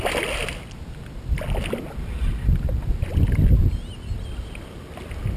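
A hooked largemouth bass splashing as it is drawn through shallow water to the bank, with low rumbles on the microphone.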